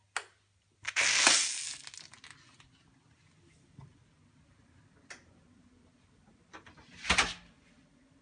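A hotel room door being unlocked and opened: a click, then about a second of handle and door noise. A few light knocks follow, and near the end comes a second brief, loud door sound.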